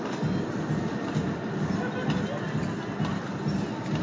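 Background voices chattering, with the clatter and clicks of ride-on mechanical walking pony toys moving over a concrete floor.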